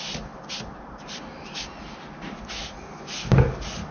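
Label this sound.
brush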